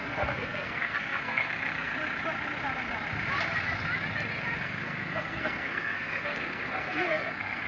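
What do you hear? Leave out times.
Diesel engine of an Escorts backhoe loader running under the overlapping talk and calls of a crowd.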